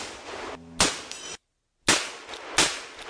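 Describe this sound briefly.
Black powder cap-and-ball revolver shots fired one after another, about a dozen sharp reports each with a short echoing tail, with a metallic ring after the last ones.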